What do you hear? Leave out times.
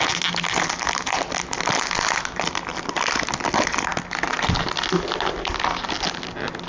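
Foil trading-card pack wrapper being torn open and crinkled by hand, a busy run of crackling and sharp crinkles.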